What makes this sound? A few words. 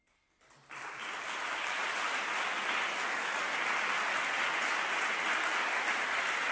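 audience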